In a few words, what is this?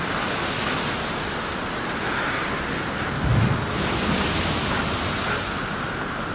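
waves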